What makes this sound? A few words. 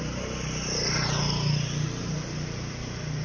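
vehicle engine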